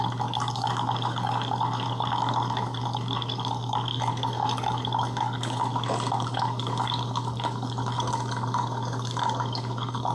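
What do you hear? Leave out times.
Keurig K-Supreme Plus Smart single-serve coffee maker brewing, a thin stream of coffee trickling and dripping into a glass mug over a steady low hum from the machine; overall it runs quietly.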